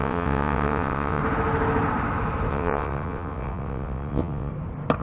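Steady hum of a vehicle with a held tone, fading out about two and a half seconds in. Near the end come short, sharp pops: the softball pitch smacking into the catcher's mitt.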